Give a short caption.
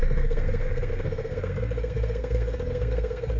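A 60cc two-stroke chainsaw engine, fitted to a homemade three-wheel scooter, idling with a steady buzzing hum.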